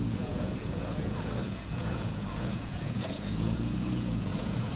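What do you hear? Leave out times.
Classic British sports car engines revving and pulling away in turn, rising and falling in pitch as they accelerate.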